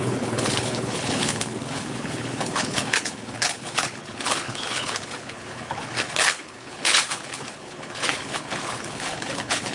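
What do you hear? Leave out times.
Knife slicing through packing tape and plastic wrap on a cardboard parcel, with the plastic crackling and tearing in irregular bursts.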